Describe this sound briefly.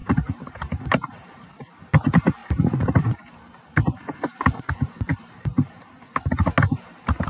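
Computer keyboard typing, in several quick bursts of keystrokes with short pauses between them.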